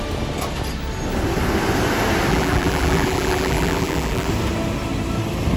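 A diesel semi truck pulling a pair of bottom-dump trailers drives past close by, its engine and tyres swelling to loudest about halfway through as the tractor goes by.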